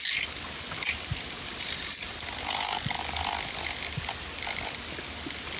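Handling noise from a small quadcopter frame being tilted and moved by hand on a desk: a short scrape and rustle at the start, then a few light clicks and taps, with a brief faint buzz a little before the middle.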